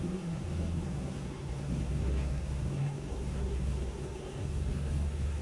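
Low droning soundtrack: deep sustained tones that shift to new notes every second or two.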